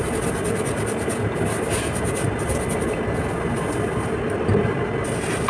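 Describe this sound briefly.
Hands massaging and scrubbing wet hair coated with a coffee-ground scrub into the scalp, over a steady background hiss.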